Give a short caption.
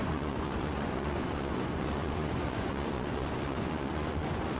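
Ocean surf breaking and washing in, with wind rumbling on the microphone.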